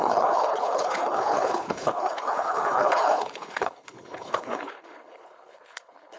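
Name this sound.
skateboard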